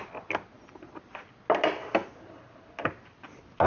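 A metal mold clicking and knocking as it is handled and set into a benchtop injection molding machine, then one loud clunk near the end as the quick-release toggle clamp is thrown to lock the mold in place.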